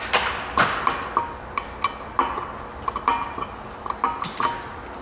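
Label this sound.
ratchet wrench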